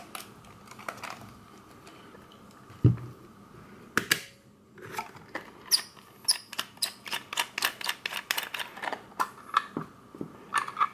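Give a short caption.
Hands handling a Braun Nizo 801 Macro Super 8 camera and its plastic battery holder: irregular clicks, rattles and scrapes as the battery compartment is opened and the holder with its cells is taken out and handled, in quick runs with short pauses. A faint steady high tone sits underneath.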